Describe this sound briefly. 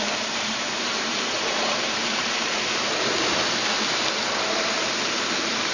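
Minitrix N gauge model trains running round the layout: a steady whirring rush of small electric motors and wheels on the rails, swelling gently now and then.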